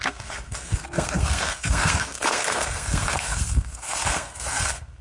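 Rustling and crackling noise with scattered clicks and knocks over a low rumble, dropping out briefly near the end.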